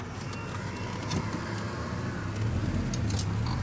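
GAZelle light truck's engine running with road noise, heard from inside the cab while driving, with a few light rattles; it gets a little louder about two and a half seconds in.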